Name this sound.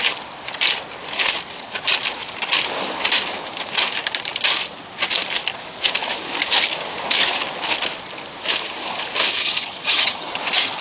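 pebbles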